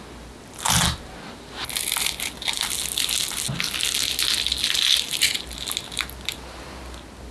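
Crisp breadcrumb crust of a fried potato and zucchini croquette crackling and crunching as it is pulled apart by hand. It starts with a single soft knock about a second in, then comes a run of crackly crunches over the next five seconds.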